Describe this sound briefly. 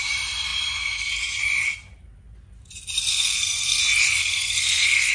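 Slime being squeezed out through the narrow neck of a rubber balloon: two long hissing, squealing pushes.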